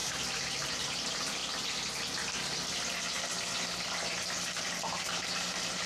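Hot canola oil sizzling steadily with a dense fine crackle, as thyme, onion and garlic fry in it to flavour the oil.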